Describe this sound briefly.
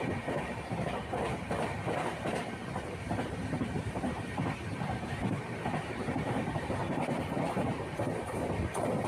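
Passenger train running along the track, heard from inside the coach: a steady rumble with steady tones high up and scattered clacks of the wheels over rail joints.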